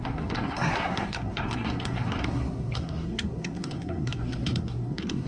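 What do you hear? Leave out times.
Irregular small metal clicks and clinks as a rusty safety chain is handled and the safety pin of a new clevis slip hook is worked, its ends squeezed together so the pin can be pulled out.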